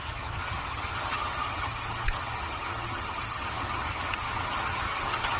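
1976 Oldsmobile Cutlass engine running steadily at idle, not revving, with a sharp click about two seconds in.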